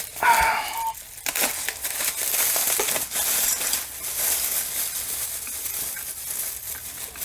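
Plastic bags and bubble wrap being handled and pulled apart, an irregular crinkling and crackling with scattered sharper snaps. A short pitched squeak comes about half a second in.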